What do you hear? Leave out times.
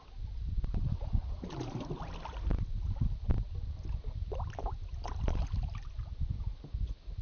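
Batfish feeding at the water surface, splashing and slapping irregularly as they snatch food, over a steady low rumble.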